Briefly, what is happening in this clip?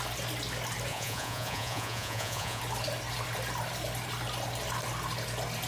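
Steady running and trickling water in an indoor fish pond, the flow from its filter, over a steady low hum.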